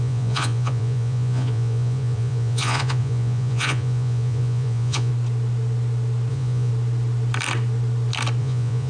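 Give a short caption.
A steady low hum with about eight short, sharp clicks scattered through it.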